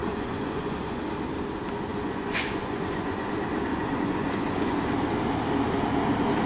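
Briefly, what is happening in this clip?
Nissan Diesel concrete mixer trucks driving slowly past.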